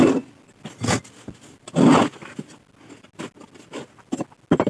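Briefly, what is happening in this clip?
Handling noises: small wooden pieces being moved and set down on a wooden floor, with rustles and scrapes. The sound comes in a handful of short bursts.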